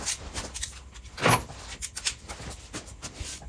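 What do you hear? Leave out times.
Torque wrench and socket being worked on the crankcase nuts of a Yamaha RD250 engine: a few sharp metallic clicks.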